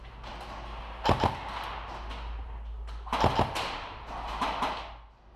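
Airsoft gunfire: three short bursts of two or three sharp cracks, about two seconds apart, with some echo from the large room.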